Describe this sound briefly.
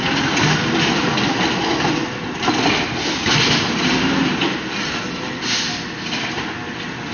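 Natural-gas engine of a McNeilus ZR automated side-loader garbage truck, revved hard and falling back again and again while the hydraulic arm grabs, dumps and sets down carts.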